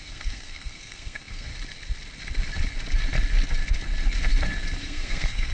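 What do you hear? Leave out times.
Mountain bike ridden fast along a dry, leaf-strewn dirt trail: tyres rolling over leaves and dirt, and the bike knocking and rattling over bumps. Wind buffets the microphone throughout.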